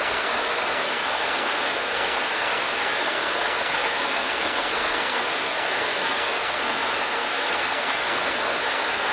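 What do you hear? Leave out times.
A waterfall pouring over rock into a pool: a steady, unbroken rush of falling water.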